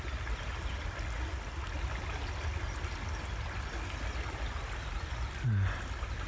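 Fast-flowing river water rushing steadily and faintly over a low rumble. About five and a half seconds in, a man's brief voice sound falls in pitch.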